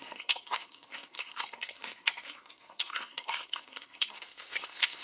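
Close-miked chewing of a piece of seokbakji radish kimchi: a quick, irregular run of wet crunches and mouth clicks.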